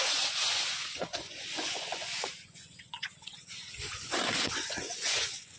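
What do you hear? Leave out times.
A hand sloshing and splashing in shallow water among flooded rice plants, groping in the mud for snails. The splashes come irregularly.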